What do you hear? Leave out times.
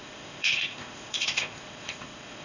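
Ratchet torque wrench tightening the bolts that join the Honda CB350 crankcase halves, working round them in sequence.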